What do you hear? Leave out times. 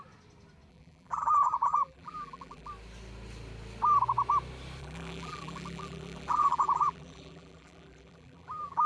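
Zebra dove (perkutut) cooing.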